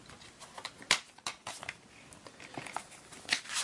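Plastic DVD case being handled and opened, a string of sharp clicks and snaps, the loudest about a second in, with more near the end.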